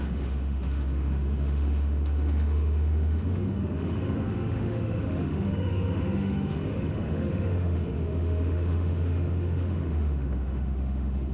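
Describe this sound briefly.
Bredamenarinibus M240 LS city bus heard from inside while under way: the engine's deep rumble rising and easing in steps as the bus pulls away and slows.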